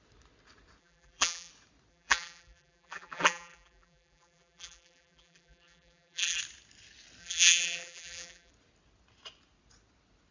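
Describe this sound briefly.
Hard plastic clicks and snaps from a clear plastic compartment box and its lid as it is unclipped, opened and handled.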